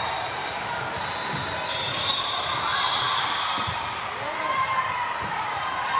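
Volleyball play in a large echoing sports hall: balls struck and bouncing on the court, sneakers squeaking, over a steady murmur of voices.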